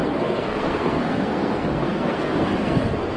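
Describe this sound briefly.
Whitewater rapids rushing and splashing close around a kayak riding through them: a steady, loud wash of water.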